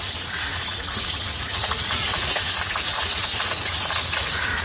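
Marinated rohu fish pieces frying in hot mustard oil in a kadai: a steady sizzle with small crackles that starts suddenly as the first piece goes into the oil.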